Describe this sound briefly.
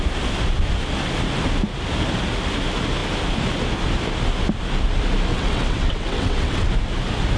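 Strong, gusty hurricane wind blasting across the microphone.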